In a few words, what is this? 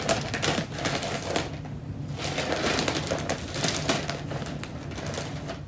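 wrapping paper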